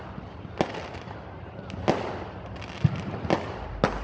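Fireworks bursting overhead: about five sharp bangs at uneven intervals over a steady background of more distant fireworks.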